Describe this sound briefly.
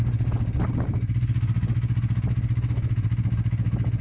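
Ski-Doo snowmobile engine running under way, with scattered short knocks.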